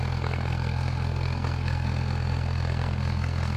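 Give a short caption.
Vintage Ford tractor engine running at a steady speed while pulling a tine cultivator, a constant low drone that does not change in pitch.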